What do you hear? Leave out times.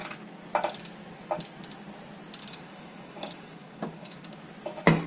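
Irregular metal-on-metal clinks and clanks from hand tools, bolts and an engine hoist while an engine is being pulled.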